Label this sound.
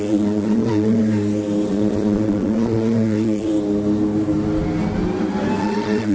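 race car engine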